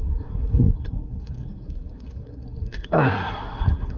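Close handling noise as a hooked bass is held and unhooked from a jerkbait: scattered faint clicks and a short thump, then a louder rustling burst about three seconds in.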